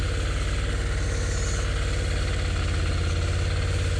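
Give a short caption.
Honda NC750X motorcycle's parallel-twin engine running steadily as the bike rides along a dirt road.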